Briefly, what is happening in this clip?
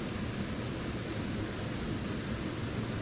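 Steady rush of a waterfall at the head of a mountain stream, loud.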